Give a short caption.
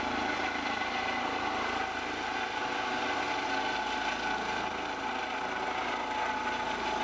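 Turbine engines and rotor of a medical trauma helicopter running steadily at high power as it lifts off and departs, with a constant high whine over the rotor noise.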